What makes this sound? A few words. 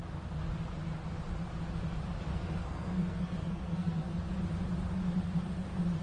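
diesel train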